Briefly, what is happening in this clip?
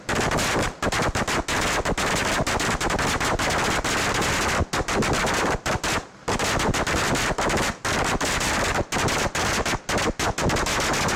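A string of 3000 firecrackers going off in a dense, rapid crackle of sharp bangs.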